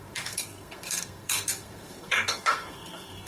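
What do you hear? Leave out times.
Metal spoon clicking and scraping against small serving bowls as chopped coriander is scraped out into a stuffing mix.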